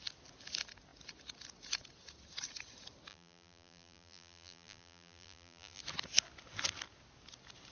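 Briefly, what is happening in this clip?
Plastic chocolate-bar wrappers and a Kinder Maxi multipack bag crinkling and rustling as they are handled, in quick bursts.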